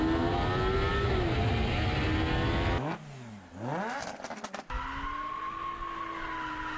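A quick montage of performance car engines. First an engine held at high revs for about three seconds, then an engine note that drops and climbs again with a quick run of sharp cracks. From about five seconds on comes a steady engine note.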